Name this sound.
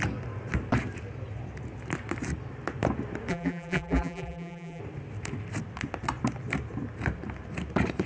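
slime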